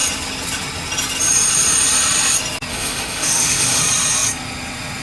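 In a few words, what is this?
metal cutting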